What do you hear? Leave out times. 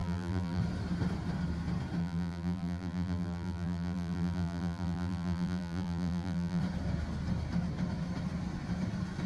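Kubota DC-105X tracked combine harvester running steadily while cutting and threshing rice.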